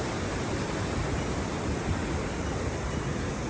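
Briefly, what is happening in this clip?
Steady rushing wind noise buffeting the microphone, flickering unevenly in the low end.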